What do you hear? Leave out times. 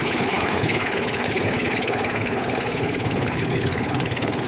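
Small fishing boat's engine running at a steady speed, a constant hum with a hiss of wind and water over it.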